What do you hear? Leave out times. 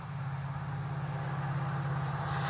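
WDP4D diesel locomotive's two-stroke V16 engine drone, growing steadily louder as the train approaches.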